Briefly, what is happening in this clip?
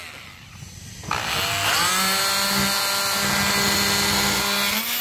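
Oscillating multi-tool running, its blade cutting into the motorhome's wall to square off a corner of the tail-light opening; the motor whine shifts in pitch as the load changes.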